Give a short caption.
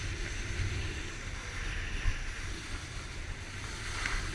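Wind noise on a skier's camera microphone with the hiss and scrape of skis sliding on groomed snow, rising and falling through the turns.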